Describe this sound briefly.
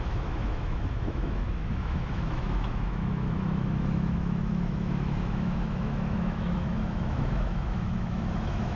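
City road traffic: a steady mix of car and engine noise.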